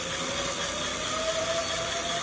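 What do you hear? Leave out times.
Electric bike hub motor spinning the wheel under thumb throttle.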